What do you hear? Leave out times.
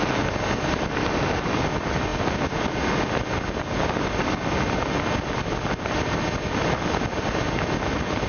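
Steady wind rush and propeller drone from a Skywalker FPV plane's electric motor in cruising flight, picked up by its onboard camera, with a faint steady high whine running through it.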